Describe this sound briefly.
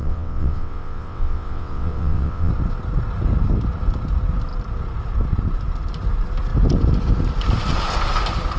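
Hyundai Trago dump truck's diesel engine running as the hydraulic hoist raises the loaded tipper body, with a steady whine over gusting wind on the microphone.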